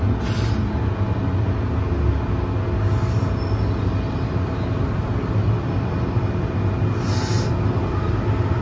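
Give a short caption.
Interior of a first-generation MTR M-train running at speed: steady rumble of wheels on track with the whine of its traction motors, a few tones slowly shifting in pitch.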